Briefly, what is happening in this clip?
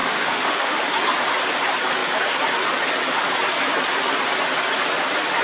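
Steady rain falling during a thunderstorm, an even hiss with a faint tap now and then.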